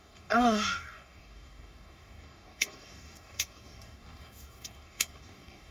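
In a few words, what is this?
lighter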